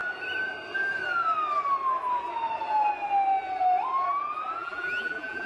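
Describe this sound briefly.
Emergency vehicle siren wailing.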